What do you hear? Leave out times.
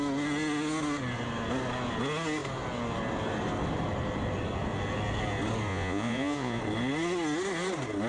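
2019 KTM 125 SX single-cylinder two-stroke, bored to 150cc and fitted with an FMF exhaust, being ridden hard. The revs climb and fall with the throttle.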